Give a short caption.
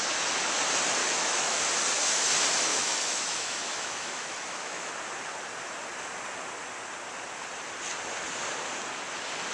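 Ocean surf breaking and washing up a beach in a continuous hiss that swells and ebbs.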